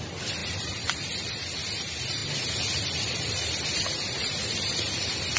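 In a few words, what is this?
insects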